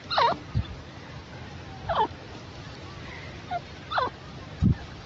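Grey francolin giving short, soft, wavering calls that fall in pitch, about five of them spaced a second or two apart. A dull thump about four and a half seconds in.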